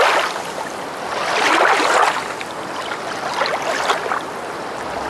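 Rushing, splashing water: a swell right at the start, a louder one about two seconds in, then fainter splashes.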